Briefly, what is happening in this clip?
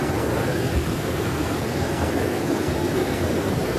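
Shallow rocky stream running over stones: a steady rush and babble of water.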